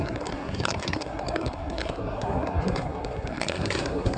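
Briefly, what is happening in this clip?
Wind rumbling on the microphone over the distant running of go-kart engines on the track.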